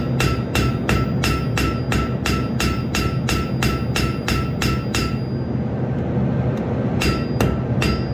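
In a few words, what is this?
hammer on anvil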